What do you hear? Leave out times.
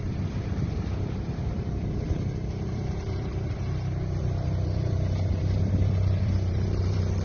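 Engine of a small homemade wooden racing boat running at speed over choppy water, growing louder and steadier as the boat comes close, over a hiss of wind and spray.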